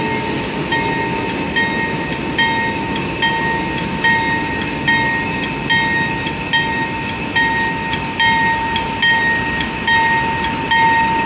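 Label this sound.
crossing bell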